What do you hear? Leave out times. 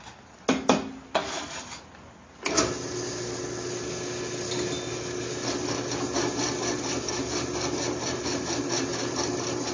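A few sharp metal knocks as the workpiece and vise are set on the drill press table.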